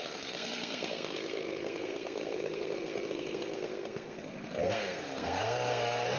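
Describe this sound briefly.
Jonsered 2186 two-stroke chainsaw with a 32-inch bar bucking a white oak log. The engine runs under load in the cut and its pitch drops and climbs back a few times.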